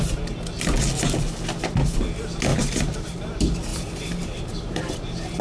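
Gloved hands handling and opening a cardboard trading-card box: a handful of short knocks and scrapes of cardboard, with a sharp click shortly before the end, the loudest of them.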